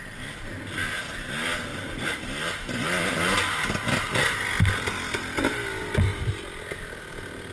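Dirt bike engine revving up and down as the bike comes along the trail, with two sharp knocks a little past halfway, about a second and a half apart.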